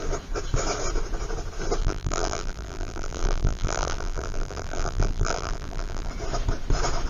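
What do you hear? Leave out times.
Broad Jowo nib of an ebonite fountain pen scratching across notebook paper in quick, irregular writing strokes.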